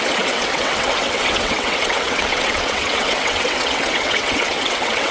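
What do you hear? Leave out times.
Shallow rocky stream flowing steadily over stones and around a person's legs, a continuous rushing, babbling water sound.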